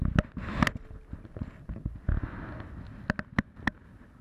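Sharp knocks and taps on an inflatable stand-up paddle board as the paddle shaft and hands bump its deck, a handful of them, several in quick succession about three seconds in, over low sloshing of water around the board.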